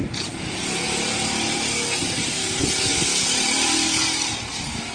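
Canon photocopier powering on: its fans and motors start running with a steady hiss about half a second in, then cut out about four seconds later. This is the machine's intermittent shutdown fault.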